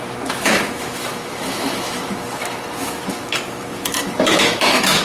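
Cloth being handled at a sewing table: a few sharp clicks and short rustles, bunched toward the end, over a faint steady hum.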